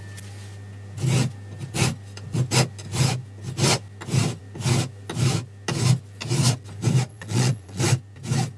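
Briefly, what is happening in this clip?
Hand file scraping wood that is set in a metal frame, filing it flush.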